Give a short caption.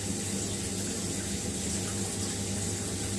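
Water trickling steadily out of a twin-tub washing machine's drain hose onto a tiled floor over a steady low hum: the machine leaks through its drain, which the owner suspects is a drain valve held open by dirt.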